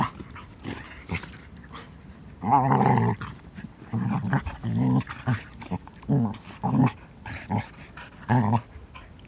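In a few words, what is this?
dog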